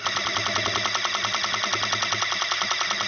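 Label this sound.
airsoft gun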